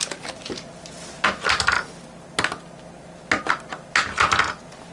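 Plastic clicks and knocks of a Nikon Coolpix L840 camera's battery compartment door being opened and AA batteries being handled and pushed into it, in irregular clusters of sharp clicks.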